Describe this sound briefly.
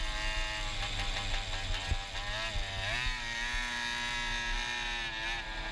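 Go-kart engine fitted with a Stinger exhaust, running hard on track.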